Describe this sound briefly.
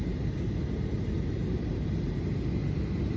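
Steady low rumble in the cabin of a Boeing 737-800 descending on approach: engine and airflow noise heard from a window seat over the wing, with a faint steady whine above it.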